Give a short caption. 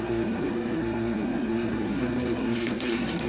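A steady electrical hum made of a few fixed tones.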